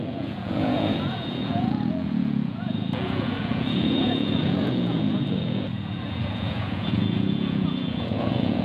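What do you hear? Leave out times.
Motorcycle engine revving up and down during stunt riding.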